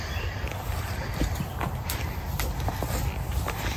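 A horse stepping on the soft forest floor and rubbing against low cedar branches to scratch itself, with a soft rustle of foliage and a few scattered sharp clicks.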